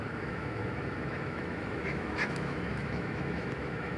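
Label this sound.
puppy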